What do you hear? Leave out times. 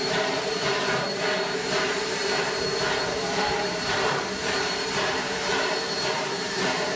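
1942 Baldwin S160 2-8-0 steam locomotive creeping forward at walking pace, with a steady hiss of escaping steam.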